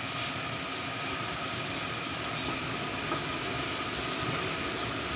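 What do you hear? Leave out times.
Steady mechanical drone with a constant hum running through it, unchanging throughout.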